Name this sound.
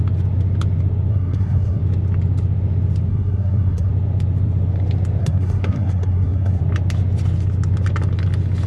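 butter wrapper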